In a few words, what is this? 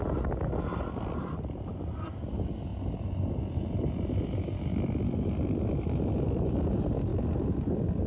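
UTV engine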